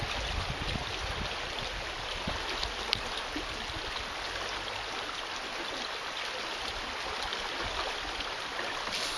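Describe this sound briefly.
Shallow river water running steadily over stony shallows, an even rushing sound.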